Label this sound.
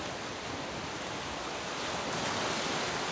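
surf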